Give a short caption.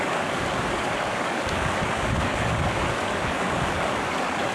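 Stream water running over a stony riverbed.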